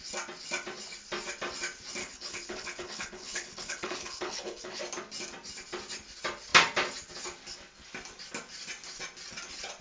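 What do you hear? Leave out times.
A fork whisking pancake batter in a bowl.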